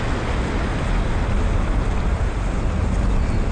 Seahouses breakwater, UK - Foghorn ... Seahouses ...
Foghorn ... Seahouses harbour ... air powered device ... attached to the only hexagonal light house in the country ... allegedly ..? pub quizzers please note ... open lavalier mics clipped to base ball cap ...
September 2017